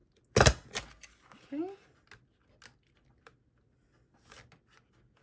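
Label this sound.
stapler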